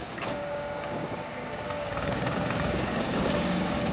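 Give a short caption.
Excavator with an Xcentric Ripper XR40 hydraulic ripper attachment running on a demolition site.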